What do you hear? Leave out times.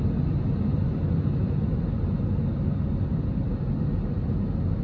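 Airbus A320 cabin noise in flight: a steady low rush of the jet engines and airflow.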